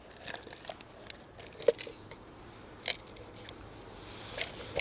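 Small clicks and rustles of hands handling fishing tackle, with a few sharp ticks, the sharpest about two and three seconds in.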